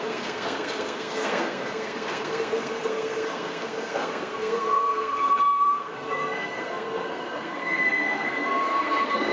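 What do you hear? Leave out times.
Box cars of a freight work train rolling past close by. Their steel wheels squeal, with several thin high tones that come and go over the rumble of the cars.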